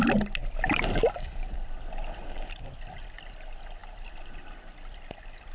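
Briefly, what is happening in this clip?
Shallow creek water sloshing and bubbling against an underwater camera housing.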